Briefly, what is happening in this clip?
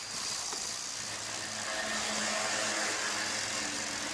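A motor vehicle's engine running steadily over street noise.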